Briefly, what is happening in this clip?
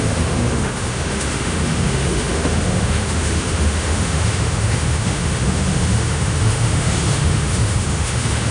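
Rain falling.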